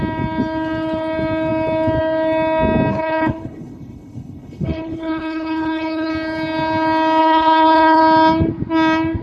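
WAP7 electric locomotive's horn sounding two long blasts of about four seconds each, then a short blast, over the rumble of the running train.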